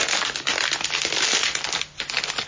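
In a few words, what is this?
candy wrapper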